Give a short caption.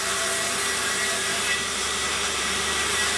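Electric woodworking power tool running with a steady motor whine, working wood.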